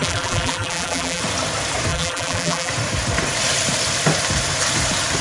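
Cucumber slices in a little water and oil sizzling and bubbling in a non-stick wok; the sizzle comes up suddenly as the glass lid is lifted and brightens a little past halfway. A wooden spatula stirs the slices, with a few short scrapes against the pan.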